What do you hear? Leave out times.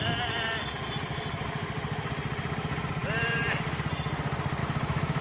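Motorcycle engine running steadily under way, its exhaust beating in a fast, even pulse.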